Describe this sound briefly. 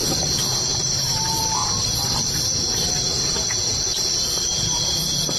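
Forest insects keep up a steady, high-pitched chorus. A few faint clicks and knocks sound over it.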